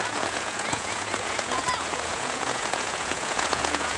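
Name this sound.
rain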